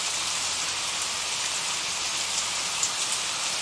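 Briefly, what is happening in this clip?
Steady rain falling, a dense, even hiss with scattered individual drops ticking through it.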